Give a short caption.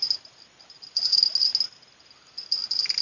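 Insects trilling.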